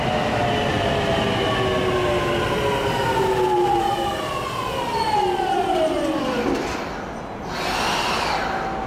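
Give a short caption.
A Tokyo Waterfront Area Rapid Transit 70-000 series electric train braking into the station over rumbling wheels.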